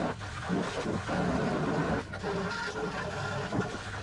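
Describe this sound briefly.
Water from a garden hose spray nozzle splashing on the inside walls and floor of a Masterbuilt electric smoker's metal cabinet, rinsing off degreaser, surging unevenly as the stream moves.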